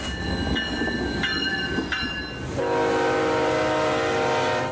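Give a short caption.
Train whistles and horns edited together.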